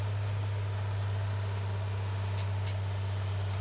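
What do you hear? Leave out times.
Narrow-gauge diesel locomotive (Gartell Light Railway Bo-Bo No. 1) running past, its engine giving a loud, steady low drone as it hauls its coaches.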